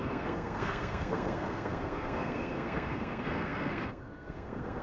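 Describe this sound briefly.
Airflow rushing over the microphone of a handheld camera on a paraglider in flight, a steady noise.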